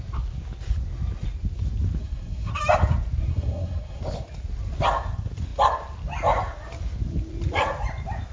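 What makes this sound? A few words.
chicken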